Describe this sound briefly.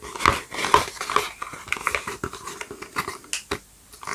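Plastic wrapper of a Teo soap bar being torn open and crinkled.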